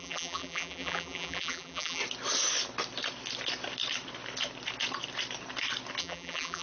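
Close-miked chewing of battered fried pork in sweet-and-sour sauce (tangsuyuk): quiet bites with small crunches and wet mouth clicks scattered throughout.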